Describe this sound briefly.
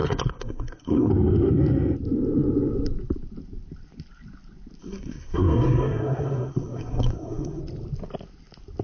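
Water gurgling and sloshing around a diver's underwater camera during a free dive.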